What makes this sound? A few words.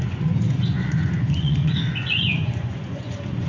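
budgerigar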